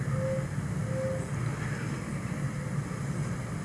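Low, steady background noise of the broadcast audio, mostly a low hum, in a pause between spoken phrases, with two faint short tones in the first second and a half.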